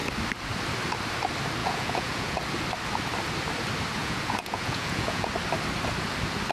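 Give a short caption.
Wood campfire crackling, with scattered sharp pops and ticks over a steady rushing hiss.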